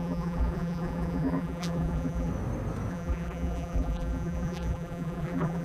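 Steady background ambience: a low hum under a noisy haze, a faint high-pitched tone that comes and goes, and a few soft clicks.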